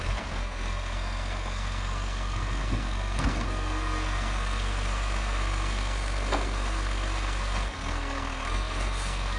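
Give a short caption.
Bucher side-loader garbage truck's engine running steadily while its hydraulic arm lifts and empties wheelie bins.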